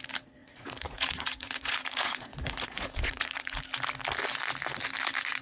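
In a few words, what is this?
plastic wrapper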